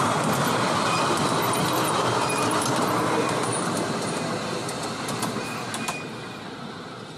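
A 10¼-inch gauge miniature railway train's coaches rumbling over the rails as they pass, with scattered light clicks, the sound fading steadily as the train moves away.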